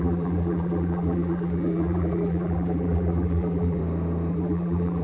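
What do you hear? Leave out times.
John Deere 1025R compact tractor's three-cylinder diesel engine running at a steady speed while the tractor creeps along, heard from the driver's seat. The engine note holds even and unchanging throughout.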